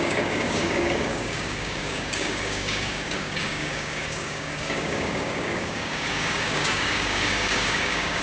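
Automatic bottle-labelling machine and conveyor running: a steady mechanical whirr with frequent light clicks and knocks from the mechanism and the plastic bottles, one sharper knock late on.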